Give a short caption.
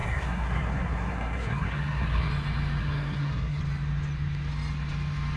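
Ventrac compact tractor's engine running steadily at a constant pitch, with a broad rushing noise over it.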